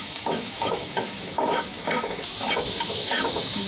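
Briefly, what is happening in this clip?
A steel spatula scrapes and taps against a nonstick frying pan while egg, onion and dried red chillies fry in oil.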